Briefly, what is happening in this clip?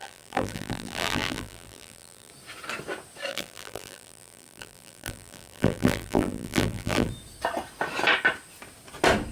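Wooden boards knocking and clattering as they are handled, in irregular clusters of sharp knocks with short pauses between.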